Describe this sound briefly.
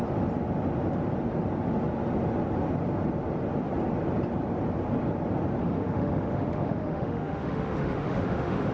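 Steady in-flight cabin noise of an Airbus A340-600 at cruise: a loud, even rush of air and engine drone.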